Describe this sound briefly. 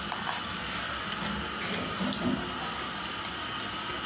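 A person eating with chopsticks from a bowl: chewing and mouth sounds with a few short, sharp clicks, over a steady background hiss.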